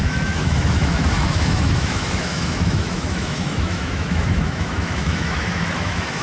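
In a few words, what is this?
engine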